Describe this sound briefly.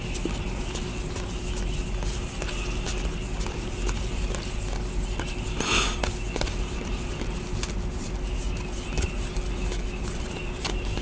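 Trading cards flipped through one at a time in the hands: faint clicks and slides of card stock against card stock, over a faint steady hum.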